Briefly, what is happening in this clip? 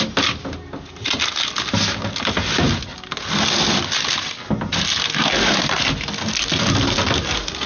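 Protective plastic film being peeled off a splashback panel and handled, crackling and crinkling in irregular swells.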